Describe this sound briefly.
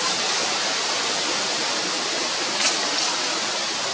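Steady, even hiss of outdoor background noise.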